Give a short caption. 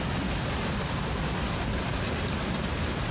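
Steady rush of sea surf breaking on a rocky shore, with a low rumble underneath and a slight swell in level.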